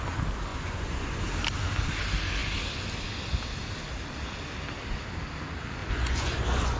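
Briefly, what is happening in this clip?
Wind buffeting the microphone over a steady hiss of rain, with two brief rustling swishes and occasional sharp ticks.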